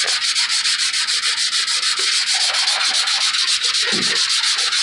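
P500 dry sandpaper on a hand block rubbed back and forth over cured automotive clearcoat in quick, even strokes, about seven a second. This is dry-sanding a clearcoat run flat and taking out the 320-grit scratches.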